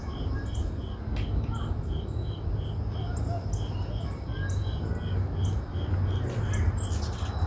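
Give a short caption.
Outdoor evening ambience.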